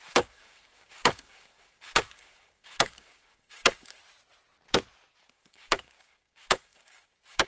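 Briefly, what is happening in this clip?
Axe chopping a notch into a felled conifer log.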